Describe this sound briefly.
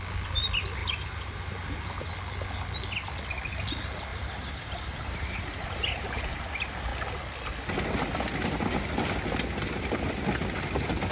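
Wild birds calling and singing.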